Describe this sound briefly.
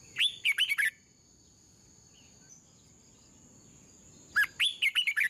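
Red-whiskered bulbul singing.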